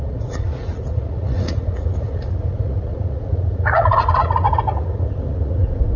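Wild Merriam's turkey gobbler gobbling once, a rapid rattling call lasting about a second, about three and a half seconds in.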